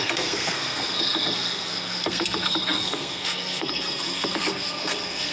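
Crickets chirping steadily, with a few light metallic clicks as an open-end wrench is fitted onto the bleed bolt at the diesel engine's fuel injection pump.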